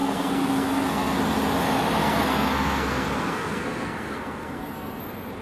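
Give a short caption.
Road traffic passing close by: several vehicles go past one after another, each a swelling rush of tyre and engine noise.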